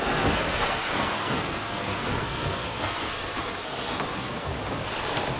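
Strong wind buffeting the microphone in uneven low rumbles, over a steady rush of water along a Fireball sailing dinghy's hull as it sails fast.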